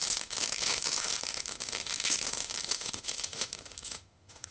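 Foil booster pack wrapper crinkling loudly as it is torn open and the cards are pulled out. The crackling stops about four seconds in.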